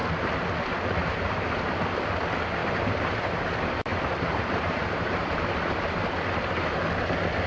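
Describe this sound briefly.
Small waterfall in a rocky stream pouring steadily into a pool, a continuous rushing and splashing.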